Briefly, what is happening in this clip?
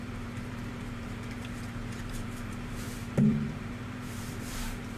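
Trading card packs and cards being handled on a table: faint rustles and ticks over a steady low hum.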